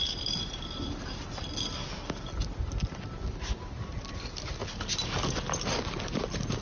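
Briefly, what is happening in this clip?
Cavoodle puppies playing on concrete.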